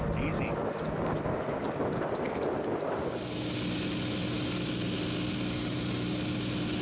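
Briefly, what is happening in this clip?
A floatplane's propeller engine drones steadily as it flies low over the water.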